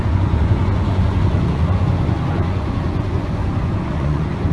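Engine of a Shizutetsu Justline route bus running as the bus drives past close by and pulls away: a steady low engine hum over a background of traffic noise.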